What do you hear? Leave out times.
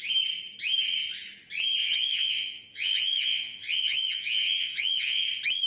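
Cockatiels screaming loud, shrill contact calls over and over, the calls of a mated pair separated from each other.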